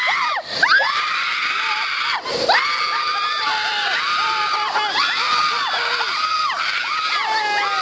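Several women screaming and shrieking with thrill on a river-rapids raft ride. Long, high screams overlap one after another, with laughter among them.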